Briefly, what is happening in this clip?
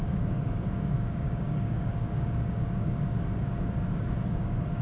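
Steady cabin noise inside a Boeing 787-9 airliner in flight: a constant low rumble of airflow and engines with a thin steady hum above it and a few faint ticks.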